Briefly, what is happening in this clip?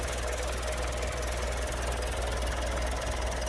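2007 Nissan Cabstar truck's four-cylinder diesel engine idling steadily, heard close up in the open engine bay.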